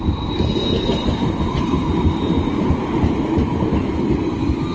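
Frankfurt tram running on its rails: a steady rumble of wheels and running gear, with a thin high tone held over it.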